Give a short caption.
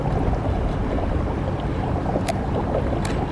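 Steady low rumble from a bass boat on the water.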